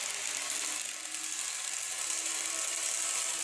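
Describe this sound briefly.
Model E233-series electric commuter trains running on sectional track: a dense, rapid clicking rattle of wheels and running gear with a faint steady motor whine.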